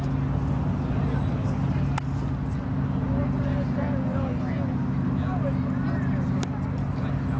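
A hot rod's engine idling steadily.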